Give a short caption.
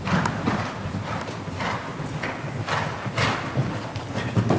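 Horse hoofbeats on the soft sand footing of an indoor riding arena, irregular soft thuds as ridden horses move past close by.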